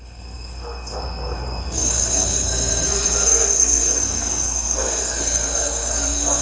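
Night insects trilling steadily at a high pitch. The trilling comes in abruptly about two seconds in.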